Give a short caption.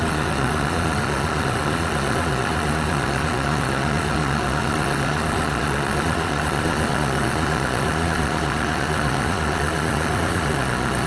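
Mobile crane's diesel engine running steadily at idle, a constant low hum.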